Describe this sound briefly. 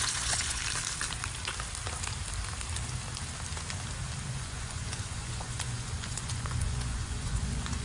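Slices of SPAM Lite luncheon meat sizzling and crackling in hot oil in a nonstick frying pan while a spatula turns them.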